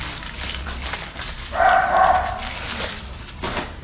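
A dog makes one drawn-out, pitched call about a second long near the middle, with light paper rustling and handling clicks around it.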